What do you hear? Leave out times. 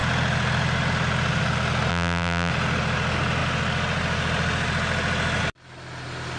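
Farm tractor's diesel engine running steadily under load while it drives a rotavator through deep, flooded mud.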